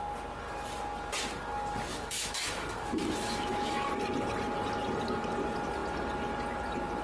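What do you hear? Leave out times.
A red-hot sword blade quenched in a tall tank of oil: a few sharp metal knocks.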